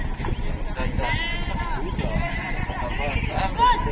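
Football players shouting and calling to each other across the pitch during play: short, high, scattered calls over a steady background hiss.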